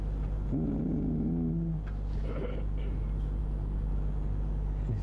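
Steady low hum, with a brief murmured voice about half a second in.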